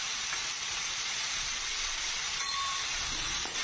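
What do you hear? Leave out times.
Diced chayote and freshly added chopped tomatoes sizzling in hot oil in a metal kadai, a steady hiss, with a few light knocks of the stirring spoon against the pan.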